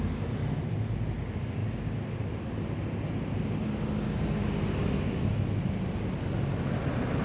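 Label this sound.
traffic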